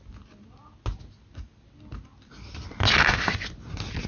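A paper page of a paperback picture book being turned by hand: a faint tick about a second in, then a loud crinkling rustle about three seconds in that goes on more softly as the page is laid over.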